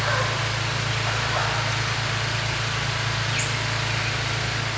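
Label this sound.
ambience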